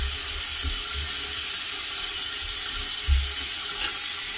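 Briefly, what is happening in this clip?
Water running steadily from a bathroom tap, an even unbroken hiss.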